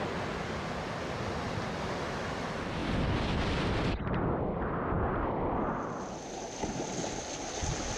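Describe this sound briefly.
Whitewater rushing loudly around a kayak, picked up close by the paddler's point-of-view camera, with wind buffeting the microphone.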